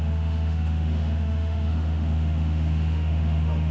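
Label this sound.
tractor engine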